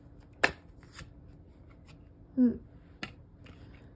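Tarot cards being handled and laid down: a sharp card snap about half a second in, a softer click just after, and another near the three-second mark.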